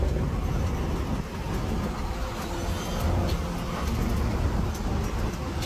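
Loud, steady engine, tyre and wind noise heard inside an Audi's cabin at high speed, with a faint engine tone underneath from about halfway through.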